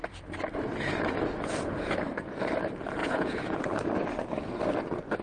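Skateboard wheels rolling along a rough street: a steady gritty rumble with scattered clicks and rattles.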